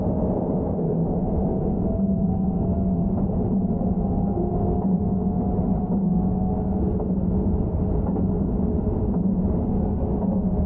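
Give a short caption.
Keihan 13000-series electric commuter train running between stations, heard from inside the passenger car. A steady rumble of wheels on rail carries a faint, slightly wavering hum from the Toyo IGBT VVVF traction drive.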